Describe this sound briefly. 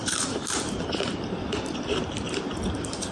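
Close-miked eating sounds: a person chewing and crunching mouthfuls of water rice eaten by hand.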